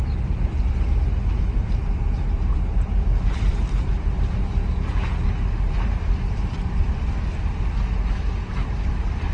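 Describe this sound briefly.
Steady low rumble of a large container ship's engine as it passes close by, with a faint steady hum above it, mixed with wind buffeting the microphone.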